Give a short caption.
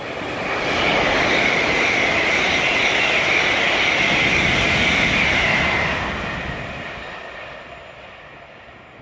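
LNER Azuma (Class 800/801) express passing through the station at speed.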